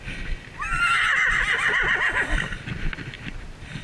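A horse whinnies once, starting about a second in and lasting about two seconds: a sharp rise in pitch, then a quavering call that falls away. Hoofbeats on a dirt track run underneath.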